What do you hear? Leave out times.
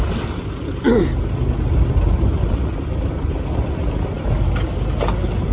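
Steady low rumble of a fishing boat's engine, with wind and sea noise.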